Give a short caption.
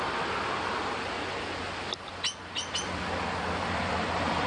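Steady wind noise with small swells.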